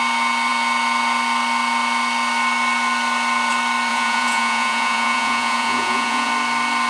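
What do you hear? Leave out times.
G704 benchtop milling machine with its spindle running at a constant speed, a small bit drilling into steel plate, giving a steady whine made of several pitches over a low hum.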